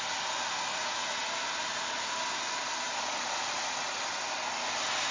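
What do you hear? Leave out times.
Handheld hair dryer blowing steadily, a rush of air with a faint steady whine, its loudness shifting a little as it is aimed around.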